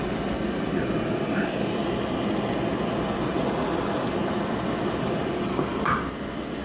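Kitchen blowtorch flame hissing steadily as it sears slices of raw olive flounder. A single sharp knock comes about six seconds in, and the noise drops after it.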